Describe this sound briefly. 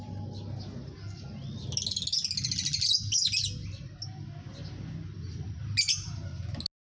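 A colony of lovebirds giving sharp, high-pitched chirps and squeaks in scattered bursts.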